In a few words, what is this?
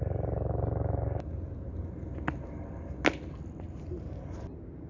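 impact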